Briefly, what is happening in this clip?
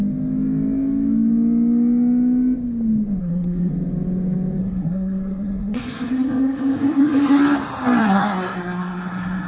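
Toyota Corolla GTi's 4A-GE twin-cam four-cylinder engine heard from inside the cabin while lapping a race track, revving hard with the pitch climbing through each gear and dropping sharply at the upshifts.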